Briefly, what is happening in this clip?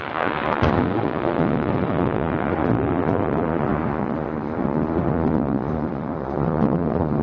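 Close thunder.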